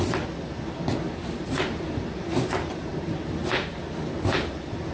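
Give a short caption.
Small kitchen knife chopping fresh ginger root on a plastic cutting board.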